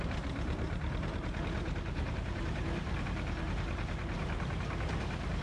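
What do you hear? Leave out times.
Small SAME tractor's diesel engine running steadily with a rapid, even chugging as the tractor wades up a shallow river.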